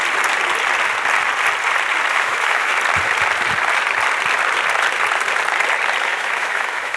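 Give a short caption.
Audience applauding: the many-handed clapping of a full hall, slowly growing quieter.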